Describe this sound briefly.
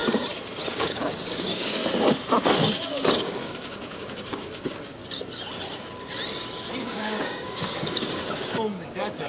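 Radio-controlled monster trucks racing on a dirt track: a motor and drivetrain whine, tyres scrabbling and throwing dirt, and sharp knocks as they run over the ramps.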